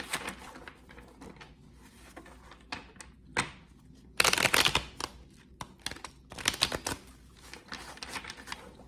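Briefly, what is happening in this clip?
A deck of tarot cards being shuffled by hand.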